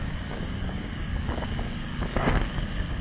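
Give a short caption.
Wind rushing over the microphone of a camera on a moving BMW G 650 GS Sertao motorcycle, with the bike's single-cylinder engine running underneath.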